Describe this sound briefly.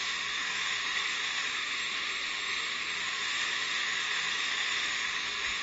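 Waterfall rushing steadily.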